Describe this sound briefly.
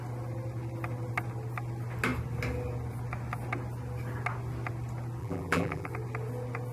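A steady low hum with light, irregular clicks and ticks scattered through it, a few of them sharper than the rest.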